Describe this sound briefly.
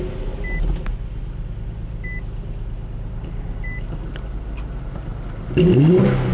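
Infiniti G37's V6 engine being started: it catches, flares up and settles to a steady idle after the cylinder 3 ignition coil was replaced, now without the earlier rough idle.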